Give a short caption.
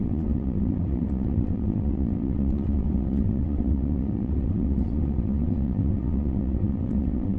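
Jet airliner's engines and airframe heard from inside the cabin as the plane taxis before take-off: a steady, loud low rumble and hum.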